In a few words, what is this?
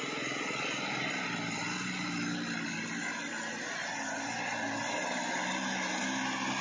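bus engine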